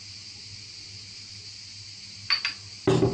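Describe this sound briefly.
Hazelnut liqueur being poured from a glass bottle into a small shot glass. It is mostly quiet.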